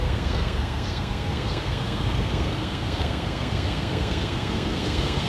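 Steady room tone: a low hum and hiss with faint small ticks now and then, and no distinct event.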